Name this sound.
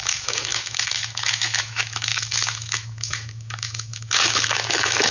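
foil wrapper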